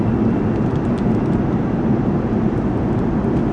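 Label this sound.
aircraft cabin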